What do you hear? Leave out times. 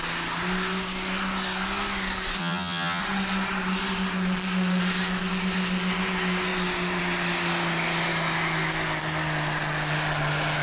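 Case MXM 165 pulling tractor's diesel engine at full throttle under heavy load, dragging a weight-transfer sled. The revs sag as the load comes on, climb back and hold, ease slowly down.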